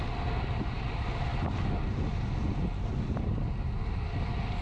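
Wind buffeting the microphone of a handlebar camera on a road bike descending at speed, a steady heavy rumble.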